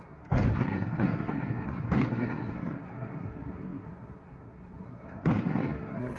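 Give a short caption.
Aerial fireworks shells bursting.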